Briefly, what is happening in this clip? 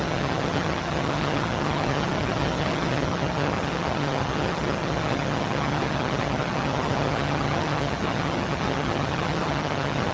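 Deschutes River rapids rushing steadily, a loud, even rush of fast water running high with spring runoff.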